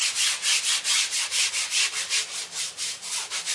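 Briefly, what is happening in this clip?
Detailing brushes scrubbing soapy foam over a car's body panels.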